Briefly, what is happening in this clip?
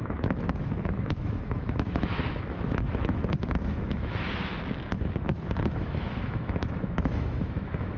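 Fireworks display: a dense, continuous rumble of shell bursts, with many sharp cracks.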